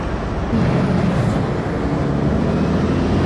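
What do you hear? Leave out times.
Lorry air horns sounding as trucks drive past.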